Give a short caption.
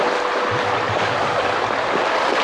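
Small forest creek running over rocks, a steady rushing and rippling, with a few light ticks.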